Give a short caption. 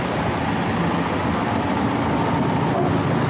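Street traffic.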